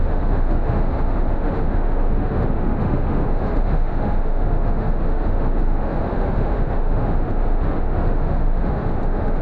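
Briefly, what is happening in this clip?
Loud, steady wind noise from air rushing past the microphone on a hang glider in flight.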